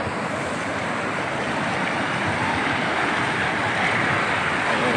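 River rapids rushing over rocks: a steady, dense rush of white water that grows a little louder toward the end.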